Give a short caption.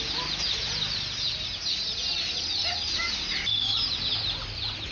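Many caged birds chirping and twittering busily and without a break.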